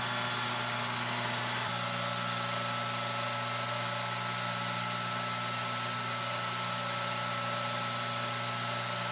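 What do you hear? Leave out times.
Belt grinder running steadily while a Damascus steel knife blade is ground on the belt: a steady motor hum with a hiss of abrasive over the steel.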